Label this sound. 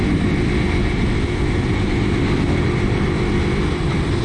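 motorcycle engine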